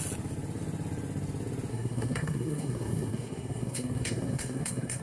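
A small petrol engine running steadily at a fast, even beat. A short hiss comes at the start, and from about three and a half seconds in there is a run of sharp taps, about three a second.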